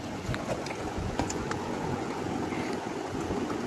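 Cardboard camera box being opened by hand: a few faint taps and scrapes of the flaps and insert over a steady background hiss.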